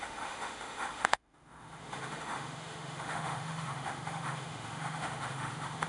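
A small engine running steadily outdoors. The sound cuts off abruptly about one and a half seconds in, then comes back with a steady low hum.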